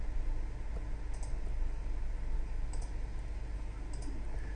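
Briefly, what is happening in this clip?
Computer mouse button clicks.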